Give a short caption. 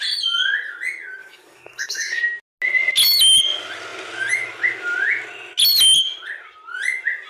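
Caged pet parrots whistling and screeching. Quick runs of short rising whistled notes and two long held whistles are broken by several sharp screeches.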